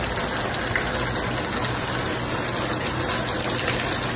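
Thin streams of water pouring steadily from the outlet tubes of a water supply pipe and splashing down into a wooden trough, a continuous rush of falling water.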